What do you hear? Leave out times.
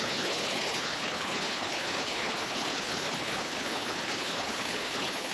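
Waterfall cascading over rock close at hand: a loud, steady rush of white water.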